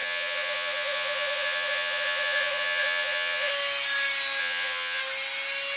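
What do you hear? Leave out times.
Dremel rotary tool with a small drill bit, boring a hole through a wooden pencil.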